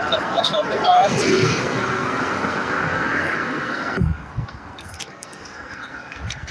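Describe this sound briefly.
Brief, indistinct talk over steady outdoor road noise.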